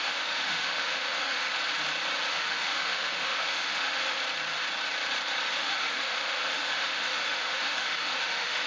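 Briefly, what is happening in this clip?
CNC milling machine's end mill cutting slots into an aluminium 1911 .22 pistol slide under flood coolant: a steady spindle whine over dense cutting noise.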